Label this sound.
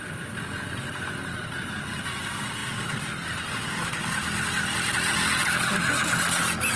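RC car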